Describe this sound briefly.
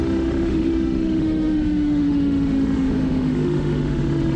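Aprilia RSV4 Factory's V4 engine under riding, its revs rising and falling again and again as the bike speeds up and slows, with a few quick jumps in pitch at gear changes, over a steady rush of wind.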